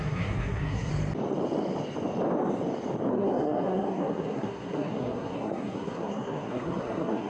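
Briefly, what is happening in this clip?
Heavy construction machinery running in the distance.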